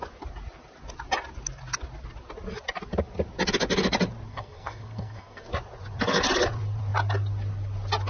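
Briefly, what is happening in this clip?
Metal infrared heater housing being handled against its ceiling mounting brackets: scattered clicks and knocks.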